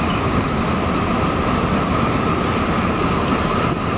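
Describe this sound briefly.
Steady drone of a container ship and its escort tug's engines passing close by.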